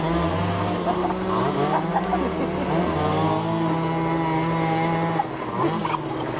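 Several 50cc two-stroke dirt bike engines running at once, their pitches rising and falling over one another as they rev, with one held steady for several seconds; the loudest engine eases off about five seconds in.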